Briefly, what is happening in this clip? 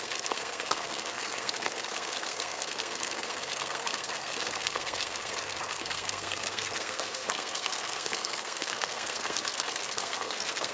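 Thick sauce of a spicy wild boar stir-fry bubbling and sizzling in a pan, a steady dense crackle of bursting bubbles.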